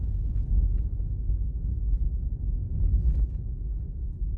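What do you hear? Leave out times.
Steady low rumble of a vehicle driving over a rough dirt road, heard from inside: tyre and road noise with the engine underneath, and a few faint knocks from the bumpy surface.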